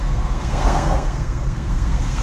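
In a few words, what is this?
car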